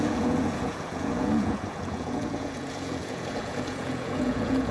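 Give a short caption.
Jet ski engine running as it approaches across the water, its pitch rising and falling with the throttle and growing a little louder.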